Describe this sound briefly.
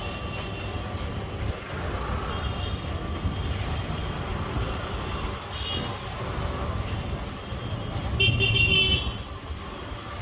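Busy market-lane street noise: motorbike and scooter engines running close by under a murmur of voices.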